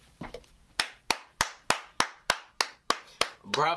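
One person clapping hands in applause, about nine slow, evenly spaced claps at roughly three a second, starting about a second in. A man's voice comes in near the end.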